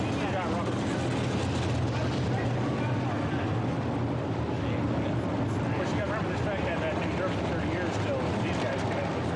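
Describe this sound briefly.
Several modified dirt-track race cars' V8 engines running together in a steady drone as the field circles the oval at an even pace, with no hard revving.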